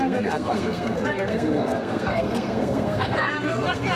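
People talking, several voices overlapping in steady chatter.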